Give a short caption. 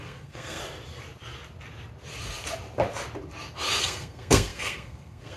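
Hard breathing between exercise reps, with about five sharp thumps of hands and feet on a rubber gym floor mat.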